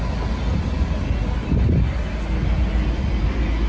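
Low steady outdoor background rumble, with a brief louder swell about two seconds in.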